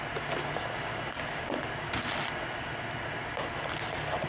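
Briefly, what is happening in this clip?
A few faint, scattered clicks and light rustles from small objects being handled, over a low steady hum.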